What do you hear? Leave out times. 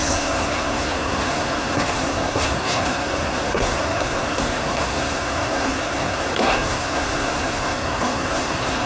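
A motor's steady hum, with a few light knocks.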